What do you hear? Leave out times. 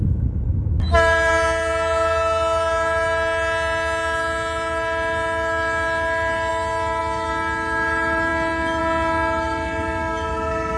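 Diesel locomotive engines rumbling low and loud as the train moves.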